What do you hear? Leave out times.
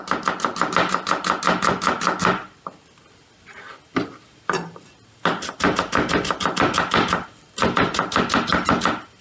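Onion being finely minced with a knife on a cutting board.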